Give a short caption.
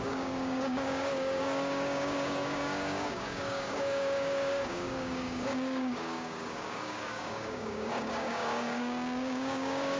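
Porsche 911 ST's 2.5-litre air-cooled flat-six at racing speed. The note climbs and drops with gear changes and lifts.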